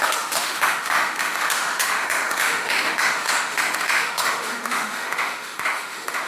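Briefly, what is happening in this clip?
A crowd applauding, with many hands clapping in a dense, irregular patter.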